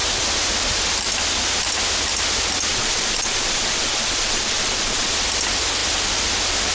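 Steady background hiss of a desktop recording microphone, with a few faint, scattered computer mouse clicks.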